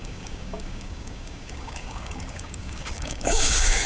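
Spinning reel being cranked with a light, fast ticking as a hooked cutlassfish is wound in. About three seconds in comes a loud burst of splashing, trickling water as the fish is lifted out of the sea.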